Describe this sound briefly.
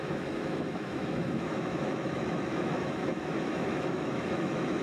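Steady road and tyre noise with the engine running, heard from inside a car cruising at motorway speed.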